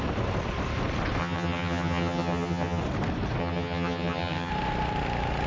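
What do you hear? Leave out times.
Go-kart engines running at racing speed, their pitch rising and falling through the corners, under heavy wind noise on the microphone.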